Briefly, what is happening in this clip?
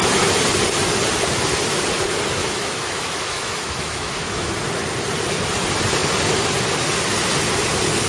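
Heavy storm surf breaking and washing up a beach, a continuous loud rush that swells and eases as the waves come in, with strong wind buffeting the microphone.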